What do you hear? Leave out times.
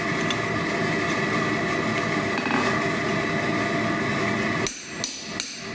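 Blacksmith's hammer striking hot steel on an anvil.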